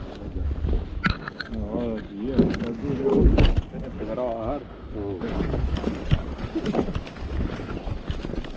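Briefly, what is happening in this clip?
Several people talking and calling out, not close to the microphone, with a few sharp knocks of mountain bikes being handled.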